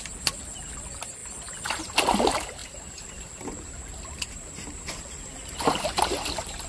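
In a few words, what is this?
fish splash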